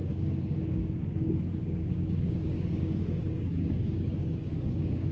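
A motor engine running steadily, heard as a low drone with a constant hum above it.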